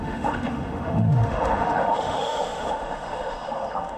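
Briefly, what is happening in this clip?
A scuba diver breathing underwater through a regulator.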